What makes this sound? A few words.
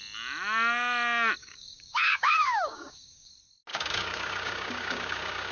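cow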